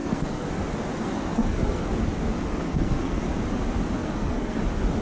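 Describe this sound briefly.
Steady rush of a fast-flowing river with rapids and small waterfalls, with a couple of faint knocks.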